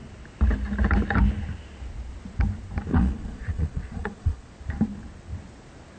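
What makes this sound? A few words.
camera knocks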